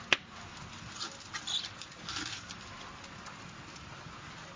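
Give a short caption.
Vegetables tipped from a steel bowl into a pot of simmering soup over a wood fire: a few soft rustles and splashes.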